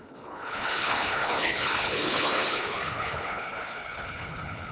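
A Freewing T-45 RC jet's 90mm electric ducted fan whine making a low, fast pass close overhead. It swells to a loud rush about a second in, drops in pitch as the jet goes by, then eases to a steadier, quieter whine as it climbs away.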